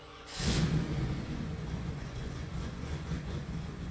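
Supercharged drag car's engine, fed through a GMC 6-71 blower, firing up with a loud burst about half a second in and then running steadily at idle.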